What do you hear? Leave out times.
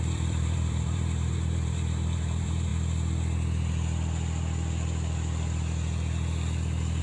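A passenger boat's engine running steadily under way, a deep, even drone, with water rushing and splashing along the hull.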